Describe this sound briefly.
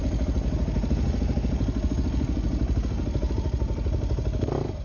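Husqvarna enduro dirt bike's engine running steadily at low throttle as it is ridden slowly over rocks.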